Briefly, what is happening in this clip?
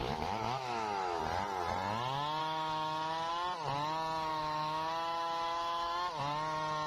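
Stihl MS 382 chainsaw bucking through a felled log.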